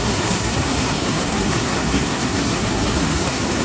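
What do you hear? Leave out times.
Storm surf breaking over a rocky shore and a tetrapod breakwater, a steady rush of noise with a low rumble, heavy typhoon swell.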